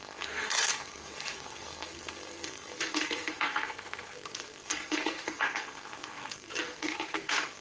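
Coins being fed one at a time into a vending box's coin-slot acceptor, each drop a short cluster of sharp clicks and rattles, about every two seconds.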